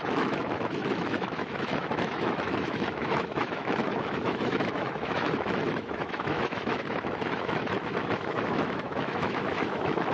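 Steady wind rushing over the microphone of a camera held out of a fast-moving train, over the running noise of the trains at speed.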